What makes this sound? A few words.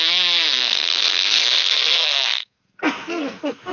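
fart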